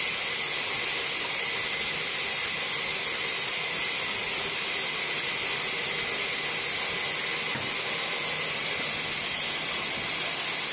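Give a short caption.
Horizontal band sawmill running, its blade cutting through a log on the carriage: a loud, steady, high hiss with no break.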